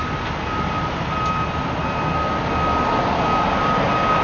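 Construction vehicle's backup alarm beeping steadily in long, evenly spaced beeps with short gaps, over the low rumble of diesel construction machinery running.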